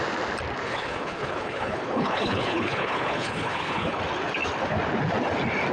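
Braided line hissing off a Shimano Sienna 2000 spinning reel at the end of a cast, stopping about a third of half a second in. Then faint sea water lapping at the shore rocks, with a couple of small ticks.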